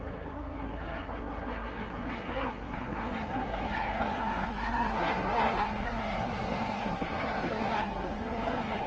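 Helicopter flying overhead: a steady drone of engine and rotor, swelling a little in the middle as it passes.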